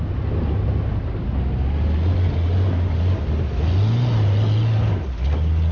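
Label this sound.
vehicle engine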